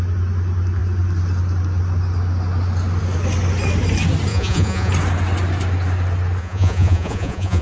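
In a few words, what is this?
car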